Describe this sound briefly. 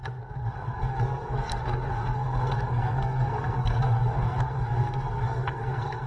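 Steady wind rush and tyre noise from a bicycle rolling along cracked asphalt, picked up by a GoPro on the bike, with a few knocks as the bike goes over bumps.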